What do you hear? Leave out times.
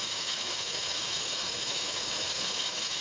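Steam wands of a Diletta Mio and an Ascaso Steel Duo espresso machine blowing open into the air at full steam pressure, a loud steady hiss.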